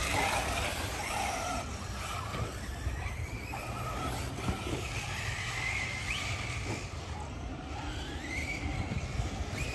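Radio-controlled cars' electric motors whining, rising and falling in pitch as the cars accelerate and slow, over a low rumble.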